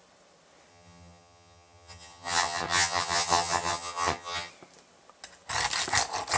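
Serrated bread knife sawing through crispy roast pork belly crackling: a dense, crunchy rasping that starts about two and a half seconds in and runs in two spells with a short pause between.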